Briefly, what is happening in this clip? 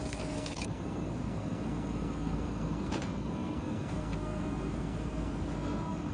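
Diesel engine of a JCB backhoe loader running steadily while its backhoe arm works, with a few sharp knocks over the engine noise.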